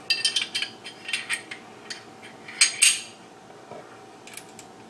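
Light metal-on-metal clicks and clinks as a Glock 30's barrel is fitted into its stainless slide. There is one sharp, louder clack about three seconds in.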